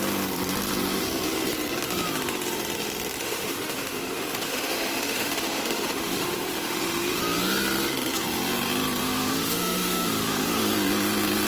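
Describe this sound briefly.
Dirt bike engine running under way on a trail, its pitch rising and falling again and again as the throttle is opened and closed.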